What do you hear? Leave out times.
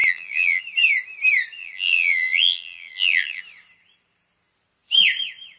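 Recorded high-pitched dog whines and squeals played through a JBL Flip 4 portable Bluetooth speaker. It opens with a held whine.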